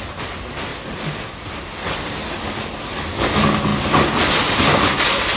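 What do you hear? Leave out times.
Plastic interlocking garage floor tiles rattling and clattering as they are tipped out of a bin bag onto a concrete floor.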